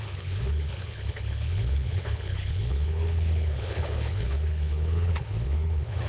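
A modified off-road 4x4 truck's engine revving up and down over and over under load as it climbs a steep, rough track, with a few sharp knocks.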